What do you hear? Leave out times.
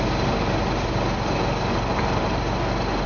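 Steady street traffic noise with a low engine hum from vehicles running close by.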